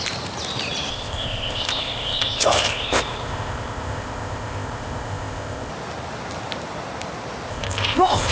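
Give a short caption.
Regional passenger train crossing a rail bridge overhead.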